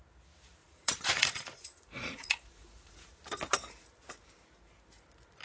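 A camp stool breaking under its sitter: a series of loud cracks and rattles, the loudest about a second in, more near two and three and a half seconds in, then a few lighter clicks.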